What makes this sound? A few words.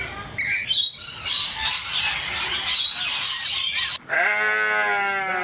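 sheep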